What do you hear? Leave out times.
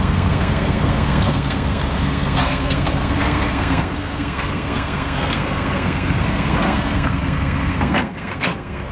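Komatsu PC350 excavator's diesel engine running steadily under working load as the machine digs and loads.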